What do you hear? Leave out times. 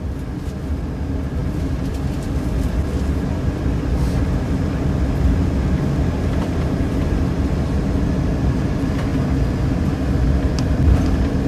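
Steady low cabin rumble of an Airbus A350-900 with its Rolls-Royce Trent XWB engines and air system running on the ground.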